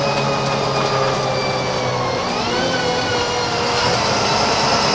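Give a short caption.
DAF SB200 Wright Commander single-deck bus's diesel engine and drivetrain heard from on board, running with a high whine. The whining tones slowly fall.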